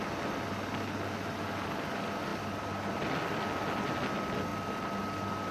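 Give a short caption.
AH-1Z Viper attack helicopter's twin turboshaft engines and four-blade rotor running up close, with a steady high whine over the rotor noise.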